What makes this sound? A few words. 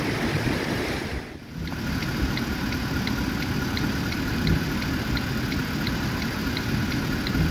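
river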